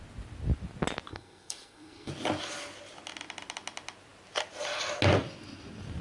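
Small handling sounds of foam flower-craft work on a tabletop: clicks, rustles and light taps from petals, wire and card. A quick run of fine ticks comes a little past the middle, and a sharper knock just after five seconds is the loudest sound.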